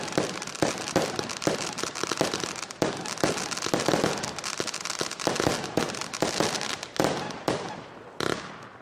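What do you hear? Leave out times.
A 57-shot consumer fireworks cake firing.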